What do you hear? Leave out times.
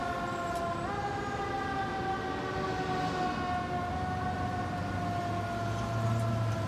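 Siren of a fire department ladder truck sounding a long, slowly falling wail that fades as the truck drives away.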